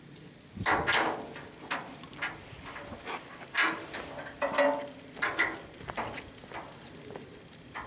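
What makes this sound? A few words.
ratchet strap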